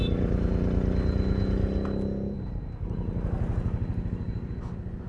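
Motorcycle engine running while riding, with a steady note that drops away about two and a half seconds in, as if the throttle is eased off. A quieter, pulsing engine sound carries on after that.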